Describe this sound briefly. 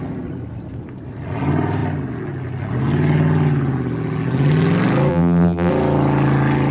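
Formula Offroad buggy's race engine at full throttle on a steep hill climb, its revs rising and falling.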